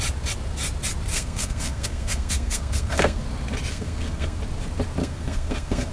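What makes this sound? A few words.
paintbrush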